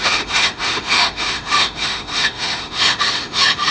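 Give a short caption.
TrailBlazer 24-inch takedown buck saw cutting through a 10-inch log.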